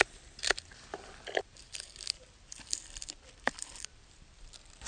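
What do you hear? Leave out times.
Small knife slicing fresh vegetables, green stalks and carrots, on a plastic cutting board: an irregular run of crisp clicks and crunches as the blade cuts through and taps the board.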